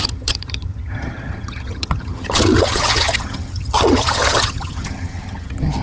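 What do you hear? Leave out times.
Water splashing against shoreline rocks as a hooked pike is fought and reeled into the shallows, with wind rumbling on the microphone.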